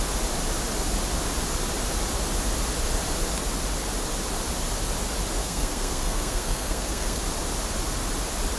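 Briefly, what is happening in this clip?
Steady pink noise test signal played through a loudspeaker, heard as a continuous even hiss. It is being used to measure the frequency response of a Neumann U89 condenser microphone.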